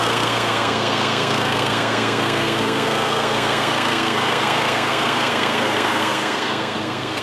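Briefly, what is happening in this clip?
Six-horsepower Briggs & Stratton push-mower engine running steadily after a pull start, newly brought back to life by a carburetor cleaning and a replaced throttle linkage.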